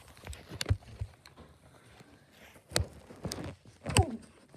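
A few scattered knocks and rustles from a phone camera being handled and moved around.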